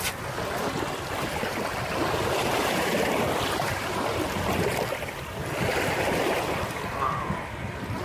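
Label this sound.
sea waves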